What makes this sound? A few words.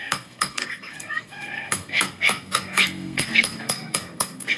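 hammer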